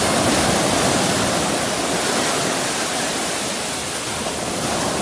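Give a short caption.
Small ocean waves breaking and washing over the shallows.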